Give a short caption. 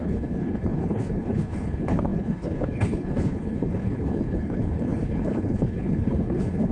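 Passenger train's wheels running on the rails, heard from aboard the moving coach: a steady loud rumble with irregular clicks and clatter as the wheels cross rail joints, and a thin steady whine throughout.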